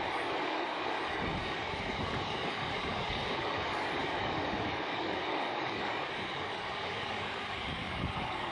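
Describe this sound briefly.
Long freight train of loaded bogie stone wagons rolling past at speed: a steady, loud rumble and clatter of wheels on rail.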